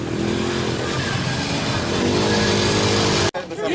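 Outdoor ambience of voices mixed with a running engine, cut off abruptly about three and a half seconds in, after which voices are heard.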